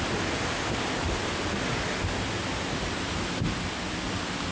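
Steady rushing of water from a nearby river or waterfall, with a few soft low thumps and one sharper thump about three and a half seconds in.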